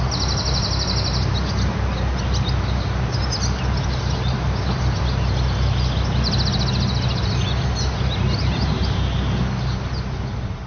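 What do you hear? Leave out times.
Outdoor ambience: a steady low rumble under scattered high bird chirps.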